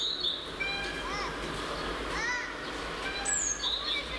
Шумы улицы. Голос взрослых и детей. Пение птиц и шаги по асфальту
9 March 2019, ~12:00